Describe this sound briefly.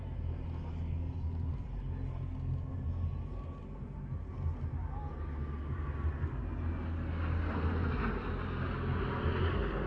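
Jet noise from a five-ship formation of Kawasaki T-4 twin-turbofan trainers passing overhead.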